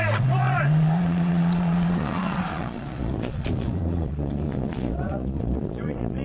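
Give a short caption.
A stuck car's engine revving hard while its wheels spin in loose sand and gravel.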